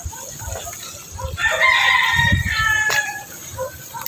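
A rooster crows once, a long call starting about one and a half seconds in and lasting nearly two seconds.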